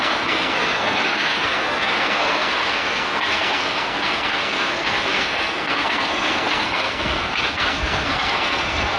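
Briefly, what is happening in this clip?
Freight train of boxcars and tank cars rolling past close by, its wheels and cars clattering steadily.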